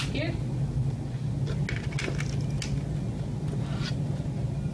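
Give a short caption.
Scattered sharp clicks and taps over a steady low hum, ending in a quick run of about five clicks.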